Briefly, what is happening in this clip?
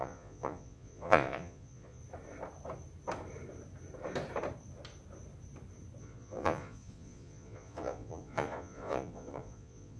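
A string of irregular clicks and knocks.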